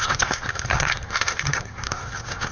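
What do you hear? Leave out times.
Foil wrapper of a 2013 Topps Prime Football card pack crinkling as it is torn open and peeled back.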